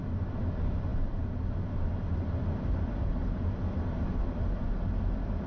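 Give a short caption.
Car cabin noise while driving: a steady low rumble of engine and road.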